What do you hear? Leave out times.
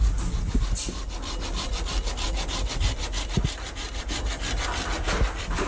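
Hand saw cutting through a wooden pole in steady back-and-forth strokes.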